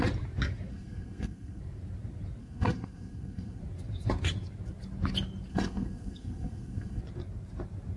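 Tennis ball being struck by rackets and bouncing on a hard court during a rally: three sharp, loud pops roughly three seconds apart, with fainter knocks in between.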